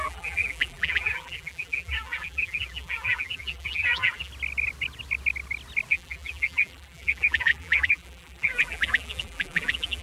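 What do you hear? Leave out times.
Male quail (batair) calling over and over in short, sharp, high-pitched notes. A steady low hum runs beneath.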